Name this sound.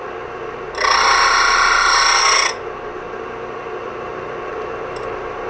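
disc sander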